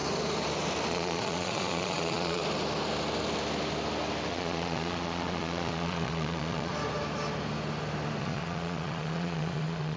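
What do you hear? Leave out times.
Engine-driven generator set running steadily with a constant low hum, over loud road traffic noise.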